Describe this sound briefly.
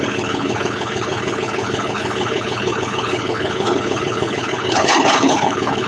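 Diesel engines of a tractor and a backhoe loader running steadily while the backhoe digs soil and loads it into a tractor trolley.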